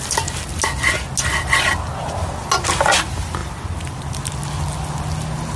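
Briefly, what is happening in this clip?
Large kitchen knife cutting through a crusted meatloaf and knocking on a wooden cutting board: a handful of short scraping crackles and clicks.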